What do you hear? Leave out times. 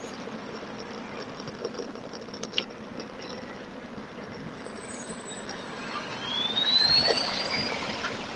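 Steady road-traffic and wind noise heard from a moving bicycle, played back at double speed.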